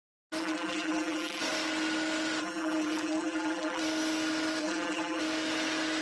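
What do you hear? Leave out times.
Jet airliner turbine noise: a steady roar with a high, unchanging whine.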